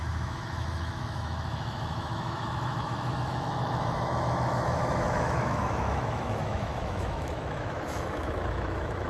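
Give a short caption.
Freightliner Cascadia semi tractor's diesel engine running steadily as the truck drives off and circles back.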